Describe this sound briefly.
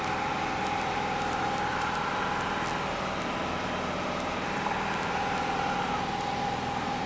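Piper PA-28's piston engine and propeller heard from inside the cabin, a steady drone at climb power after a go-around.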